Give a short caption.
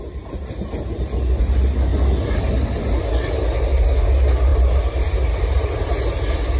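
A South Western Railway electric multiple unit passing close by on the adjacent track.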